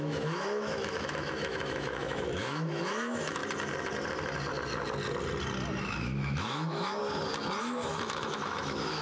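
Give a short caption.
Tuned BMW M235i-based 'M2' convertible with an Akrapovic exhaust, revved hard while standing still: repeated sharp blips, often two or three in quick succession, each rising and falling back. Short cracks come between the revs, and a high whistle falls away after several of them.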